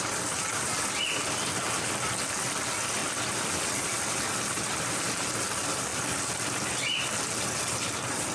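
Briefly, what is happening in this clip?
Boiled cassava frying in hot oil in a pan.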